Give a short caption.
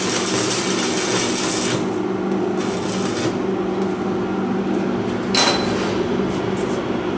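Arc welding on a steel conduit-pipe frame.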